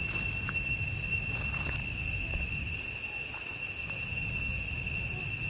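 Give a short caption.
Steady high-pitched drone of insects, a few fixed whining tones held without a break.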